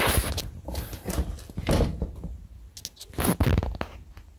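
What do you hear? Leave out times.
Handling noise as a sneaker is turned over and moved about.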